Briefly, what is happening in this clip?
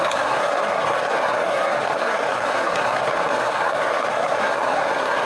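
Vertical milling machine running with an end mill cutting into the top of a metal block, hand-fed in a climb cut: a steady, dense mix of motor whine and cutting noise.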